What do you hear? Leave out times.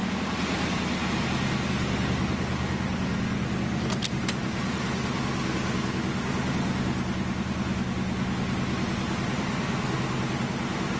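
1957 Chevrolet Bel Air's engine idling steadily, a low, even exhaust note throughout.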